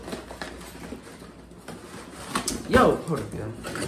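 Fingers picking and scratching at stubborn packing tape on a cardboard box, with soft scuffs and clicks of the box being handled. A louder wordless straining voice breaks in about two and a half seconds in.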